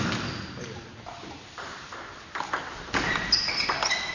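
Table tennis ball clicking off paddles and the table: one sharp hit right at the start as the ball is served, then a quicker run of hits in a rally from about halfway.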